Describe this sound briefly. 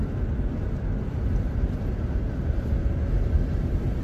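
Steady low rumble of road and engine noise inside a minivan cruising on a paved road.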